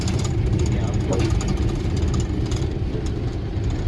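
Mahindra vehicle driving along a rough dirt track, heard from inside the cab: a steady low engine and road rumble with frequent light clicks and rattles.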